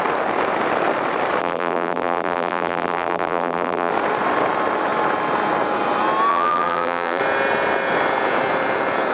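Skywalker FPV plane in flight, heard from its onboard camera: a steady rush of wind over the microphone with the whine of its electric motor and propeller. The whine dips, then rises in pitch about two-thirds of the way through.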